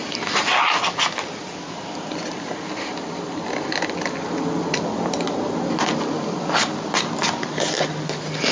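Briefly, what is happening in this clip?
Scissors snipping paper while trimming around a cut-out.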